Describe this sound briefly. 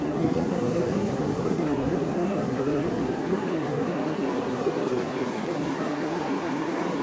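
Ocean surf breaking and washing up a sandy beach.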